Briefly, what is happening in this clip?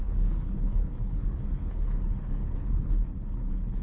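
BMW X5 being driven: a steady low rumble of engine and road noise.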